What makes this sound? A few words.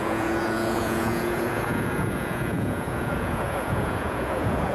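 car interior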